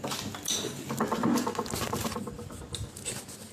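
Handling noise as a phone is picked up and moved: a scattered run of clicks, taps and knocks, thickest about a half to two seconds in.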